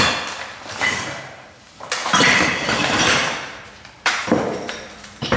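Broken concrete and terracotta rubble clattering and clinking in four separate bursts, each starting with a sharp hit and dying away over a second or so.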